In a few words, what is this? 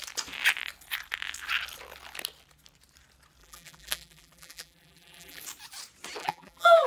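tissue paper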